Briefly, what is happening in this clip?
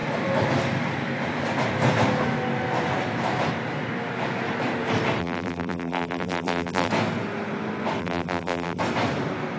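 Inside a JR Kyushu 103 series electric train's motor car at running speed: a steady rumble with wheels clicking over rail joints.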